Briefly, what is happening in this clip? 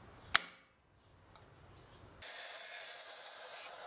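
Rough scraping and rubbing of steel on the workbench as a saw-blade blank is handled.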